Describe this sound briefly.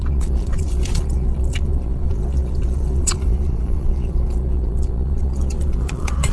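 Close-up chewing and biting of a Jollibee spicy fried chicken sandwich: crunches and wet mouth clicks, over a steady low hum.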